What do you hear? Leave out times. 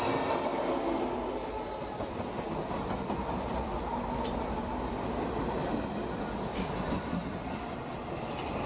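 Double-stack intermodal freight train passing close by: a loud, steady rumble of the locomotive and the cars' wheels on the rails.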